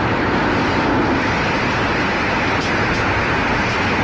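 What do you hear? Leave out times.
Steady, even rushing noise with no distinct events, and a few faint ticks now and then.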